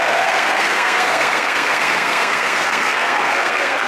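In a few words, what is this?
audience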